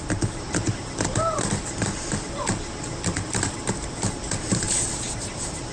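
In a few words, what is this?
keyboard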